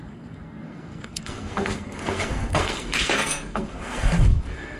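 Footsteps scuffing on concrete stairs, with a few sharp clicks and a heavy low thump a little past four seconds in.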